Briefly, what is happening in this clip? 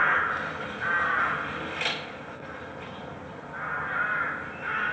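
Crows cawing repeatedly, with pauses between calls, in an outdoor winter film ambience.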